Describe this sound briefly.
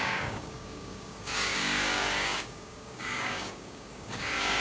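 Cloth buffing wheel on an electric motor shaft polishing a metal juicer handle.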